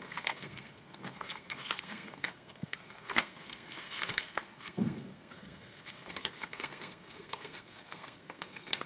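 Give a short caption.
Sheet of origami paper being folded and creased by hand: irregular crisp crinkles and rustles, with a few sharper crackles.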